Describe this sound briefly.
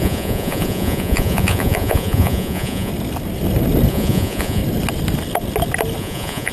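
Wind rushing over the camera's microphone and tyre rumble from a road bike rolling on asphalt, a steady low rumble. Scattered sharp clicks and knocks come in irregular clusters, from bumps and rattles on the moving bike.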